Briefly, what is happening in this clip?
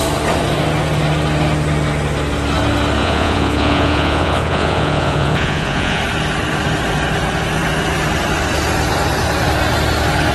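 Tractor engines running steadily: a John Deere pulling a trailed disc mower-conditioner cutting hay.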